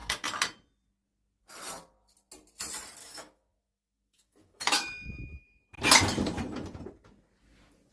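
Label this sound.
dishes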